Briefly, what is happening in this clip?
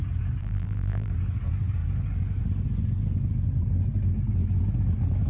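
Cammed GM LS-family V8 truck engine, with forged pistons and rods and a Texas Speed Stage 3 cam, running through its aftermarket exhaust with a steady deep rumble.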